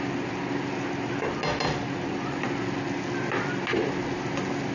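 A spoon stirs and scrapes a sizzling minced-garlic sauce in a white-coated frying pan. Several sharp knocks of the spoon against the pan are heard; the loudest come in two close pairs, about a second and a half and three and a half seconds in.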